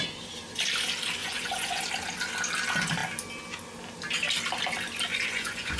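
Soaking water poured off soaked sago pearls from a plastic bowl into a stainless-steel pot, splashing in two spells, with a couple of light knocks.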